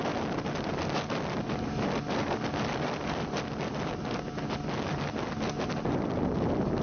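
Small aluminium boat running fast under an outboard motor, with strong wind on the microphone and water rushing past the hull.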